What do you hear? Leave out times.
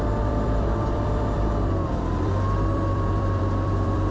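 Argo Sherp ATV's Kubota four-cylinder diesel engine running under load, heard from inside the cabin as a steady drone. Several times the engine speed dips briefly and picks up again.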